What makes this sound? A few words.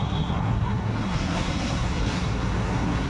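police siren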